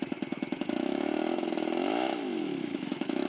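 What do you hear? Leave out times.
3W 85 cc two-stroke gasoline engine of a large radio-controlled Spitfire, turning a three-blade propeller.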